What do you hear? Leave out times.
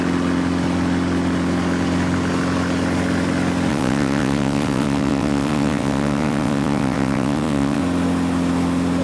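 Van's RV-6 light airplane's piston engine and propeller droning steadily at cruise, heard inside the cockpit.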